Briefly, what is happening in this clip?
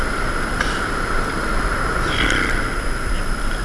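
Choppy water lapping and splashing right against a camera sitting at the water's surface, under a steady hiss of water and wind.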